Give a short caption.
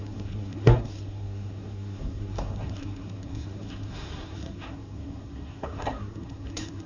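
Metal chains and an iron weight plate clinking and rattling as a chain-loaded grip handle is lifted and lowered.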